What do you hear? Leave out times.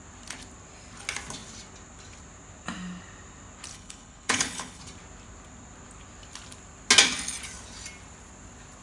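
A large spoon knocking and scraping against a cooking pot as pieces of meat are spooned into thick soup and pushed around, with wet sloshing.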